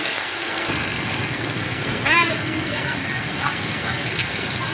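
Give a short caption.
Millat Express passenger coaches rolling away over the rails.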